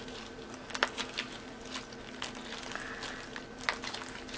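Fluffy slime studded with soft foam beads being kneaded and stretched by hand: faint, irregular sticky clicks and crackles, with a few sharper ones.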